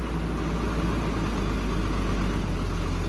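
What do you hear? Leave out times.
Isuzu FTR truck's six-cylinder diesel engine being started.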